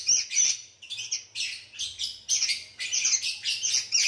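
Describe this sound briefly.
Fledgling sooty-headed bulbul (kutilang), about 35 days old, giving fast, high chirping begging calls in a near-continuous stream, with a few short pauses.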